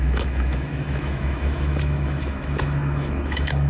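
Sharp clicks and knocks of plastic and metal as the starter housing of a Lider 4114 chainsaw is fitted and screwed down with a screwdriver, the loudest about three quarters of the way through, with a double click soon after. A steady low hum runs underneath.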